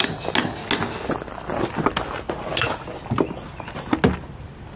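Hammer knocking at a round cover plugged into a hole in house siding, held in by a ring-shank nail: three quick sharp knocks in the first second, then several more spaced out over the next few seconds.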